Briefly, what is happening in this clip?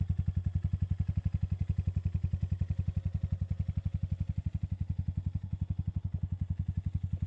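Rusi KRY 200's single-cylinder four-stroke engine idling steadily, a rapid even pulse of exhaust beats.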